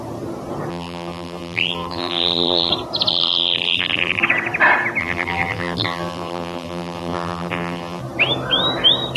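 Domestic canary singing. A rapid trill starts high about two seconds in and slides down in pitch over a few seconds. After a short pause, a run of quick rising notes comes near the end.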